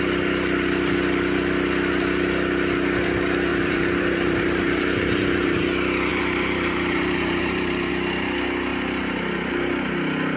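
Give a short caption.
Honda WB30XD water pump's single-cylinder four-stroke engine running steadily under load, with water gushing from the discharge outlet.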